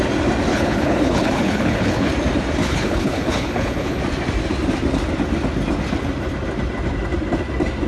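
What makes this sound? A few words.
train horn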